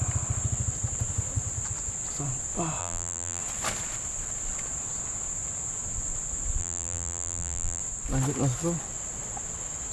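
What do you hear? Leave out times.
Steady high-pitched drone of insects from the surrounding grass.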